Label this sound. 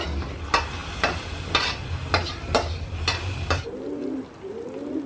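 spatula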